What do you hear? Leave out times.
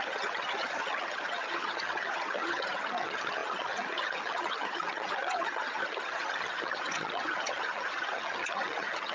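Shallow rocky river flowing steadily around the microphone, a continuous rush of water, with a few brief clicks here and there.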